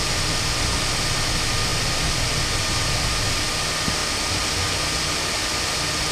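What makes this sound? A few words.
background noise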